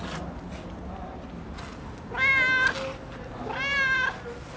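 Fluffy stray cat meowing loudly, asking for food: the tail of one meow at the start, then three long meows about a second apart, the first of them the loudest and the last rising in pitch.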